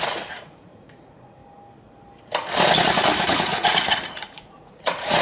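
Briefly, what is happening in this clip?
Yamaha F2.5 single-cylinder four-stroke outboard being pull-started. Two bursts of cranking.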